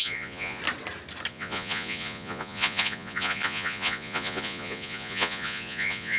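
Lovebirds moving about a wire cage: scattered small clicks and taps, with a brief louder flutter about a quarter second in and a few faint chirps near the end.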